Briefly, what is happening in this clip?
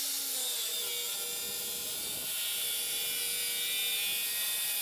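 A few clicks and knocks as the pipe is set in the saw.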